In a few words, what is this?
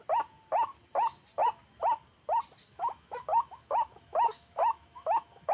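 waterhen call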